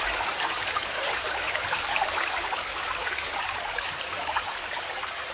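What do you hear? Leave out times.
Flowing stream water, an even rush with fine trickling and bubbling, fading out gradually.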